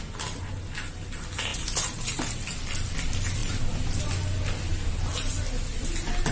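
Eating sounds: luchi (puffed fried bread) torn by hand and chewed, heard as scattered small crackles and clicks over a low steady hum.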